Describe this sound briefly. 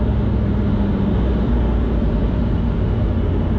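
Cockpit noise of a Van's RV-12 light-sport airplane in flight: the steady drone of its Rotax 912 engine and propeller with airflow noise.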